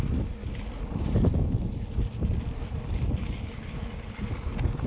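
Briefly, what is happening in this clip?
Wind buffeting the microphone over the rolling rumble and rattle of a mountain bike on a dusty dirt road.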